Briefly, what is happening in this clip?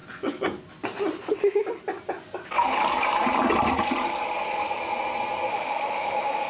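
Water.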